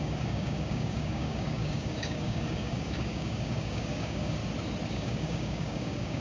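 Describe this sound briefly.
Diesel locomotive engine running as the locomotive moves along the track, a steady low drone that slowly weakens as it draws away.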